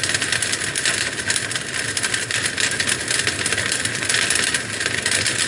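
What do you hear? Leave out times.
A single short plop.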